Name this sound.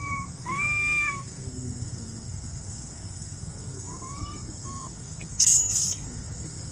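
monkey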